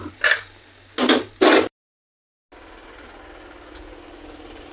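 A wooden plank door with a metal sliding bolt being handled and opened: four sharp knocks and scrapes in quick succession, the loudest just before two seconds in. After a short break comes a faint, steady outdoor background hum.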